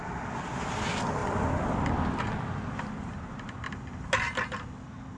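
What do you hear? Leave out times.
A car passes.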